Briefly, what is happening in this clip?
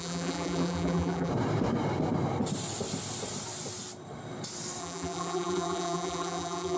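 NJ Transit commuter train arriving.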